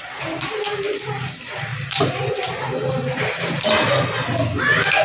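Whole spices and small seeds sizzling in hot oil in a kadai, with sharp pops every so often as the seeds start to crackle: the tempering stage of the dish.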